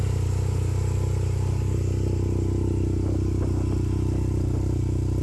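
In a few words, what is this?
scooter engine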